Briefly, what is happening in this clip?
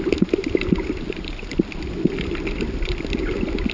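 Muffled underwater sound inside a camera's waterproof housing: a low, steady rush of moving water.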